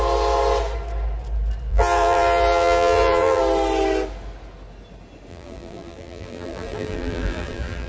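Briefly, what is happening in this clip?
Multi-tone air horn on a CSX EMD GP40WH-2 locomotive sounding a short blast.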